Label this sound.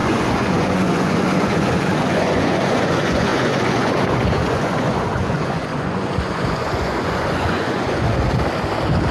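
stream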